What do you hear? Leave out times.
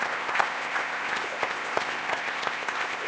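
Audience applauding: dense, steady clapping that goes on without a break.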